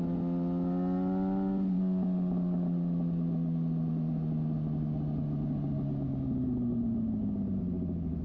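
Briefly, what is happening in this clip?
2005 Yamaha YZF-R1's inline-four engine through straight pipes, running loud at a steady high cruise.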